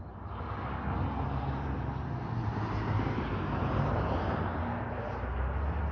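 Distant engine noise: a steady rushing drone with a low hum underneath, swelling up about half a second in and staying loud.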